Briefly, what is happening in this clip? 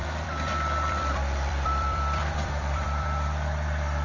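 Bobcat 853 skid steer's diesel engine running steadily under load as it drags a rock rake bucket through stony soil, with occasional knocks.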